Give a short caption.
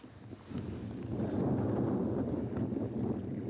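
Wind gusting across an outdoor microphone.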